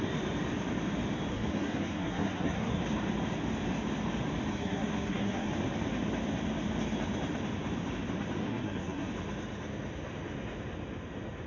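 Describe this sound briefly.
Freight train's empty centerbeam lumber flatcars rolling past, their wheels running on the rails.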